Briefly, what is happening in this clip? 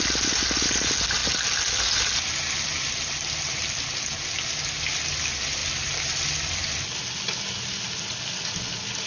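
Hot oil sizzling steadily around a whole sea bream, cut in two, frying in a pan, with a few sharp pops.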